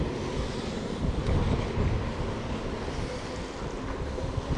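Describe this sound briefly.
Wind rumbling and buffeting the microphone of a camera on a moving bicycle, over a steady hiss from the wet road.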